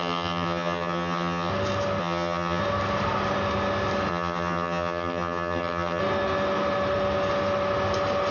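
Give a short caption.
Electric arc welding of steel spikes: a continuous crackling sizzle from the arc over a steady electrical hum.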